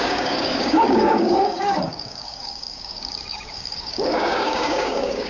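African elephants calling: two long, loud calls, the first falling in pitch as it ends about one and a half seconds in, the second starting about four seconds in. A steady, high insect drone runs underneath.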